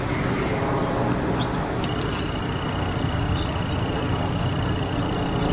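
Low, steady rumble of a distant diesel locomotive approaching, with a few small bird chirps and a thin steady high tone that starts about two seconds in.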